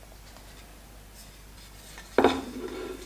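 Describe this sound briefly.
Small metal marking tools, a steel square and a pointed scribe, handled against a hardwood workpiece on a wooden bench.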